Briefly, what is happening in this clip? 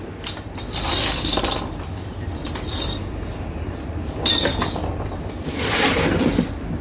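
Scattered knocks and clinks with a few short bursts of rustling: handling noise around a lawn mower whose engine is not running.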